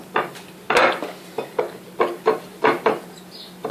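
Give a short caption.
A white ceramic plate clinking and knocking on a wooden table, about ten short taps in an uneven string.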